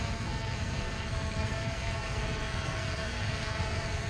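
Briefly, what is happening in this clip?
Multirotor drone's propellers buzzing steadily as it hovers overhead.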